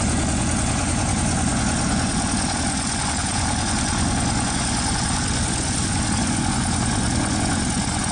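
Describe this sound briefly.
Gerle-2 biplane's piston engine idling steadily on the ground, propeller turning.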